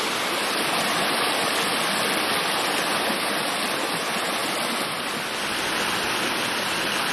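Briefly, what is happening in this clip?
Mountain stream rushing over rocks: a steady wash of water noise, shifting slightly in tone a couple of times.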